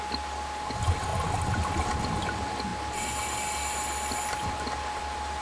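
Scuba diver's exhaled bubbles gurgling, heard underwater, starting about half a second in with a short hiss near the middle, over a steady faint hum.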